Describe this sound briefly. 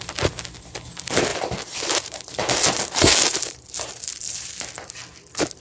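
Irregular rustling and scraping on a fabric cover as a Siamese cat pounces and claws at a stick dragged across it, in uneven bursts.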